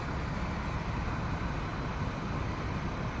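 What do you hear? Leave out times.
Strong wind buffeting the phone's microphone in a snowstorm: a steady, gusty low rumble with a hiss of wind over it.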